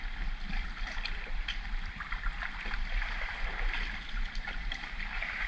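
River water rushing and gurgling around a drifting raft, a steady hiss with scattered small ticks and splashes.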